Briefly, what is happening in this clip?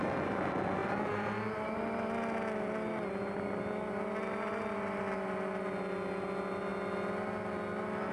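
DJI Phantom quadcopter's propellers humming in flight, several tones at once whose pitch wavers up and down as it manoeuvres.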